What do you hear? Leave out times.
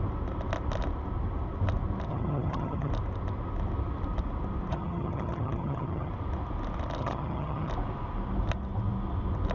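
Steady road and tyre noise heard inside a car cruising at highway speed, a continuous low rumble with a faint steady whine, broken by scattered light ticks and rattles.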